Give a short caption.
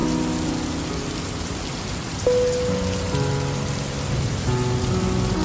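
Steady rain falling.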